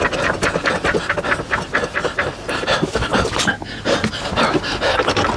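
Hydraulic trolley jack being pumped by its long handle to raise a car: a quick, uneven run of short clicks and creaks from the pump strokes.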